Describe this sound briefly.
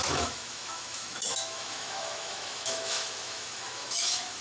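Metal cooking utensils clanking and scraping against a metal wok while noodles and cabbage are stir-fried, about half a dozen sharp clanks spread through.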